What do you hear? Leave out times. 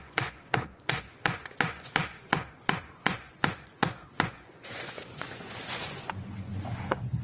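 Hatchet head pounding a sharpened wooden stake into the ground.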